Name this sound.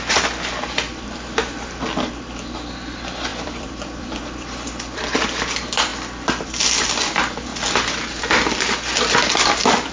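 plastic wrap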